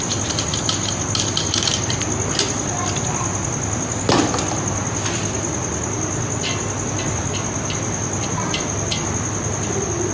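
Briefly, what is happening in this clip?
Boiled rice being tipped from a metal tray into a large aluminium pot and spread by hand: light scattered clicks and taps of metal.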